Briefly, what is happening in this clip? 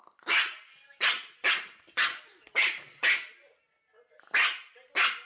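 Small dog barking: about nine short, sharp barks in uneven bunches.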